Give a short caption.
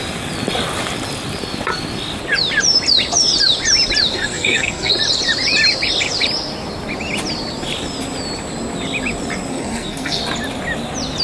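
Many small birds chirping in quick, high, falling notes, with chickens clucking among them and a few sharp knocks.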